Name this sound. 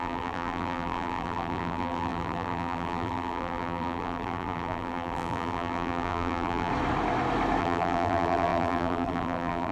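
fire engine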